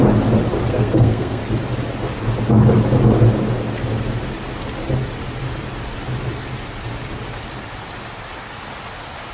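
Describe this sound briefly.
Steady rain falling on a lake's surface.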